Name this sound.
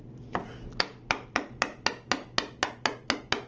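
mallet and chisel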